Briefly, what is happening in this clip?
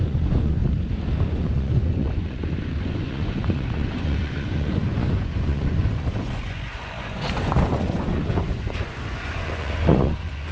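Pickup truck towing a livestock trailer on the road. First it is heard from outside with wind on the microphone, with some rise and fall in engine pitch.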